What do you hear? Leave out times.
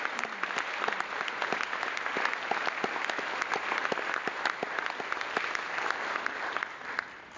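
Audience applauding in a concert hall, many hands clapping densely.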